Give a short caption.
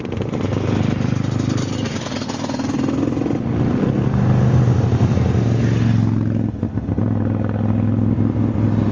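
Racing motorcycles climbing a hill-climb course one after another, engines revving hard and passing close, the engine note rising and falling as each bike comes up and goes by.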